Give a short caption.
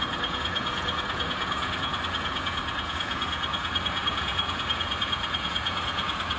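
N scale model diesel locomotive running slowly while pulling a short cut of cars, giving a steady, even engine-like running sound.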